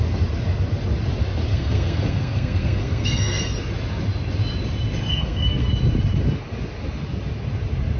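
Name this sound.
freight train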